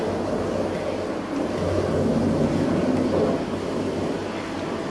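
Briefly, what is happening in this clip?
A metal spoon stirring thick mung bean soup in a stainless steel pot, scraping through the soup and now and then clinking against the pot, over a steady hiss.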